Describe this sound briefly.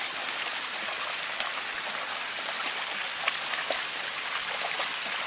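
Fountain jets pouring steadily into a shallow pool, a continuous splashing rush, with light splashes from a Samoyed wading through the water.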